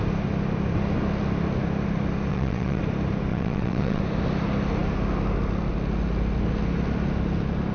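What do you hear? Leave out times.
Steady vehicle engine drone and road noise from riding through city traffic, with wind rumbling on the microphone.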